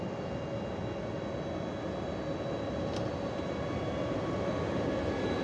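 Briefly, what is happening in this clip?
Czech Railways class 151 electric locomotive moving slowly past at the head of a passenger train, its motors and cooling fans giving a steady whine with several held tones that grows louder.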